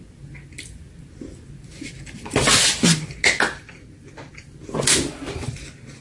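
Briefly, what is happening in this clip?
Eating sounds: a mouthful being chewed.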